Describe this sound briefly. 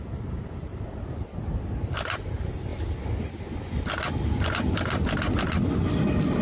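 An electric-locomotive-hauled regional train approaching along the line.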